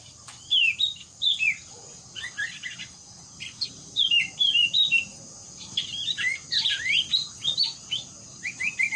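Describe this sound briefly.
Common iora (cipoh) singing actively, close by: bursts of quick, high whistled and chirping phrases that sweep up and down, with short pauses between them. A steady high hiss runs underneath.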